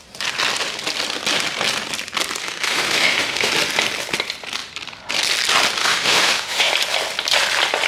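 A plastic candy bag crinkling as foil-wrapped chocolate kisses are poured and shaken into a plastic bowl of wrapped candies, with the wrappers rustling as they are stirred in by hand. It gets louder about five seconds in.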